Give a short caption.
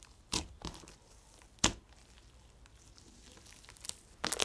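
Fingers poking, pressing and stretching a jelly slime mixed with bingsu beads.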